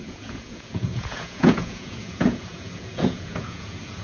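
A series of short, dull knocks and thuds, roughly one every second, over quiet room noise.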